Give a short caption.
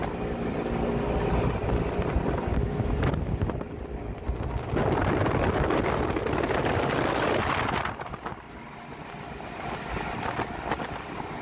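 Small boat's outboard motor running under way.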